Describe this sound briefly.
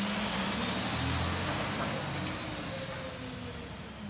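Peterbilt 320 refuse truck's diesel engine idling as its McNeilus M/A side-loader arm cycles. Plastic carts knock and bang against the arm and hopper a dozen or so times.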